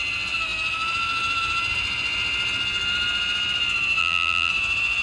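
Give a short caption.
Fan-Tastic Vent 12-volt RV roof vent fan running steadily.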